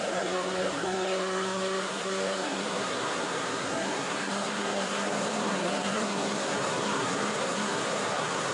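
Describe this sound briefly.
Commuter electric train running, heard from inside the carriage: a steady rumble with several held humming tones.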